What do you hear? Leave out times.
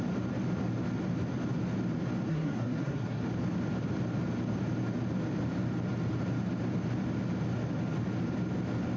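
Steady cabin noise of a Boeing 767-300 jetliner in flight, heard inside the cabin by the wing: a constant low rush of airflow and turbofan drone with a faint, steady high engine whine.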